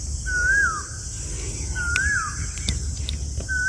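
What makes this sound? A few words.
bird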